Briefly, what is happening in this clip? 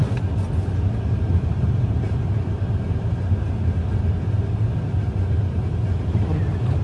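Steady low drone of a car heard from inside the cabin: engine and road noise while the car is under way or held in traffic.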